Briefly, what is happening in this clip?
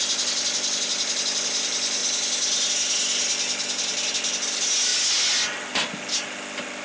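Homemade firewood saw running steadily: a big circular saw blade driven by a Peugeot diesel engine from a scrap car, cutting through logs.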